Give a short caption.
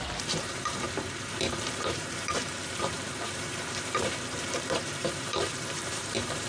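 Wooden spoon stirring chicken and rice cakes through a thick, simmering sauce in a nonstick pan, over a steady sizzle as the sauce reduces. Irregular short knocks and scrapes where the spoon hits the pan.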